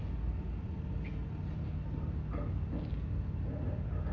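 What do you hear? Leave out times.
Low steady rumble of vehicle engines running in the background, with scattered faint clicks and knocks.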